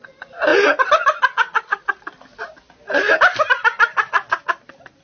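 Laughter in two long bouts of quick pulsing laughs, each about a second and a half, with a short pause between.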